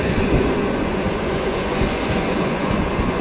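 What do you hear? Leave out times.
Passenger train coaches passing through a station at speed: a steady rush of wheels on rails.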